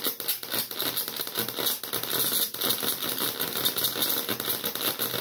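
High-voltage arc from a flyback transformer's output leads: a dense, steady crackling buzz that starts suddenly as the power supply is connected. The lead tips are set a little apart, and the discharge jumps the gap between them.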